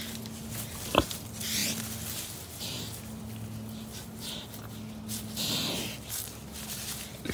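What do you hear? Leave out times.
A sow rooting in dry leaf litter and dirt: snuffling and rustling in short irregular bursts.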